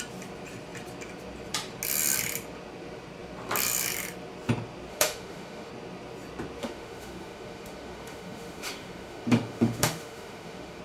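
Hand-handling of the angle grinder saw jig's steel base plate and wooden parts: two short scrapes, then a few sharp metal clicks and knocks.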